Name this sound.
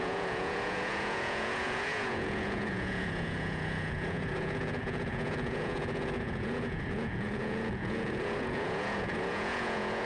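race car engine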